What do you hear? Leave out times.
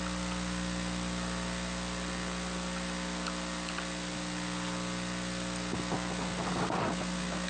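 Steady electrical mains hum in the recording.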